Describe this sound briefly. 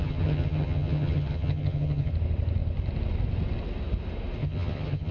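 Airliner flight-deck noise through touchdown and landing rollout.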